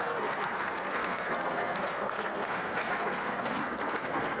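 A crowd applauding: dense, steady clapping at an even level throughout.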